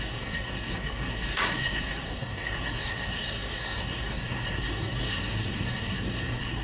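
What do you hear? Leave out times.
Steady high insect chirping, as of a cricket or bush-cricket.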